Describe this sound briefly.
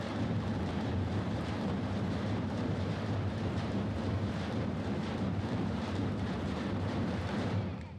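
A large ensemble of Macedonian tapans, big double-headed folk drums, beaten together in a dense, continuous roll with a deep booming low end.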